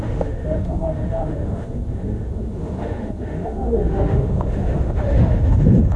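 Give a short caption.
Low, continuous rumble of wind and body movement on a body-worn action camera's microphone as the wearer moves on foot, with faint, indistinct voices in the background.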